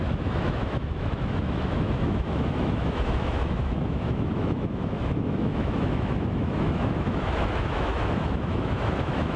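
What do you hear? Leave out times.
Steady wind buffeting the microphone over the wash of shallow sea water on a tidal shore.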